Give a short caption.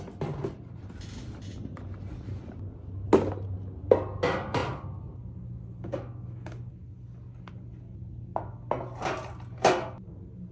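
Books and small objects being set down and shifted in a white metal mesh rolling cart: a scattered series of light knocks, clacks and thumps.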